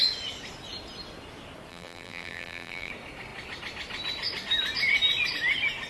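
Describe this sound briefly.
Small birds chirping and twittering in bouts, with runs of quick, evenly repeated high notes among varied chirps.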